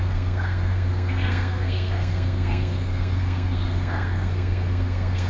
Taipei Main Station - Railway platforms